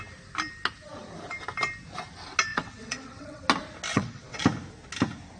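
Irregular metal clinks and knocks of hand tools and metal parts while the driveshaft is fitted to a Porsche 996 Turbo's underside, a few of the strikes ringing briefly.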